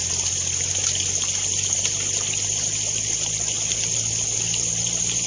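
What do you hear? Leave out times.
Steady trickle of water in a small ditch.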